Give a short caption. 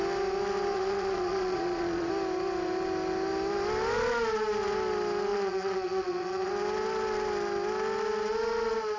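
Brushless motors and propellers of a 250-size FPV racing quadcopter, heard up close from its onboard camera.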